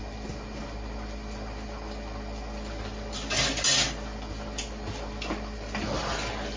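Metal cooking pots and utensils handled on a gas stove: one loud clank about three and a half seconds in, then a few lighter knocks and a soft scrape.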